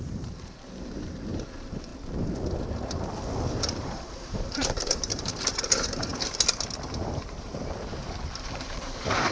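Mountain bike rolling fast down a dirt trail: steady rumble of tyres on dirt and wind on the microphone, with a run of quick clicks and rattles from the bike over rough ground about four and a half to six and a half seconds in.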